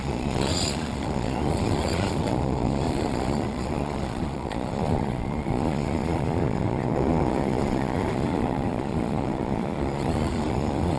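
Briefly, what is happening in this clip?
Steady low wind rumble buffeting the microphone, over faint noise from 1/8-scale electric RC buggies racing on the track.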